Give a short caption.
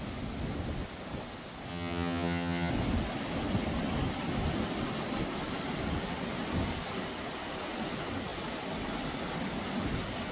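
Muddy floodwater rushing down a rocky gully: a loud, steady rush of turbulent water.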